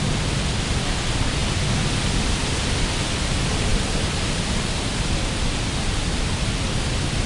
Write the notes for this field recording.
(description in English below), In de binnentuin van een woonblok staat een grote populier. De boom maakt een hard ritselend geluid. Een van de bewoonsters van dit blok vindt dit geluid prachtig en rustgevend. De populier is een natuurlijk geluid en maakt de stilte tastbaar. There's a large poplar tree in the courtyard of this residential block. The tree makes a strong rustling sound. An inmate of this building experiences this sound as beautiful and relaxing. The poplar is a natural sound and makes the silence palpable.